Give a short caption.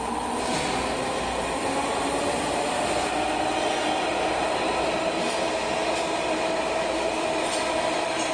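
MARTA heavy-rail subway train approaching through the tunnel and pulling into an underground station platform, its rumble growing steadily louder.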